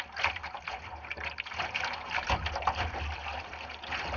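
River water gurgling and splashing around a canoe's bow as it runs over shallow rippled water, with many small splashes on a steady rush and a low rumble underneath.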